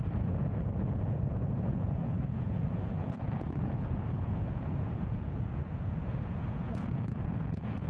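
Explosive demolition of concrete power-station cooling towers: a continuous loud, deep rumble of the blast and the towers collapsing, with a few sharp cracks in the middle and near the end.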